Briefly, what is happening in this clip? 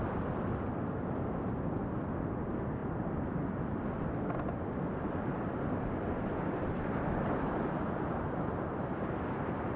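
Upper Gauley River whitewater rapids rushing loudly around a kayak, heard from the boat.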